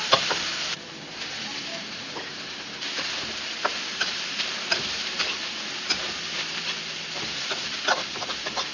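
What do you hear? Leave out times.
Spring roll filling stir-frying in a pan: a steady sizzle with frequent sharp clicks and taps of the spatula against the pan.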